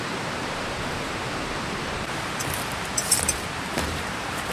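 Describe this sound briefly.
Steady rushing outdoor background noise.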